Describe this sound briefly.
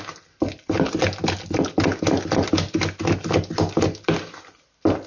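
Wooden spoon beating thick black-eyed-pea acarajé batter in a plastic bowl.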